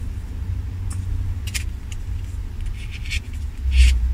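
Light handling noises: a few short scrapes and taps as a grey foam-plastic wheel is picked up and turned in the hands, the loudest near the end, over a steady low hum.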